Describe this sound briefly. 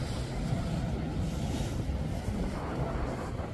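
Wind buffeting the microphone over breaking surf, with a center-console boat's Yamaha outboard motor running at speed through the chop.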